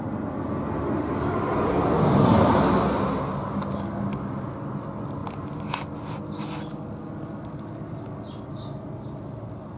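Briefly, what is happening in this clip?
A vehicle passes.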